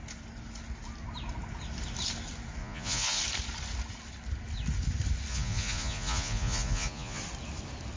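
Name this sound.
mortar and pestle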